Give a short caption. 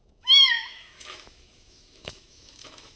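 Young kittens mewing.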